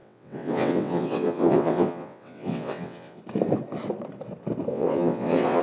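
Rummaging in a storage bin of Christmas decorations: items being moved and lifted out make a dense run of small rustles and clicks, beginning about half a second in and coming in several louder waves.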